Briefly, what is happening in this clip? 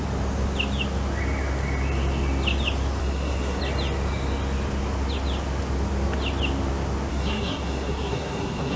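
Hummingbird chip notes.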